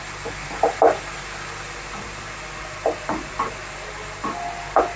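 Wooden spatula knocking against a nonstick frying pan while stirring frying chicken: a handful of separate knocks, the loudest about a second in and another near the end, over a faint steady sizzle.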